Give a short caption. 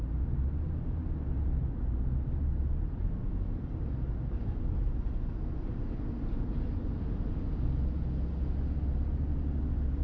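Car driving along the road: a steady low rumble of engine and tyre noise that swells and eases slightly.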